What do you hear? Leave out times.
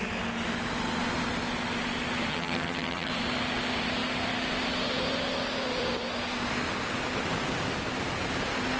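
Electric motors and propellers of a DJI Flamewheel multirotor drone running in flight, heard close up. A steady hum shifts up in pitch a few times as the motors change speed, under a constant rushing hiss.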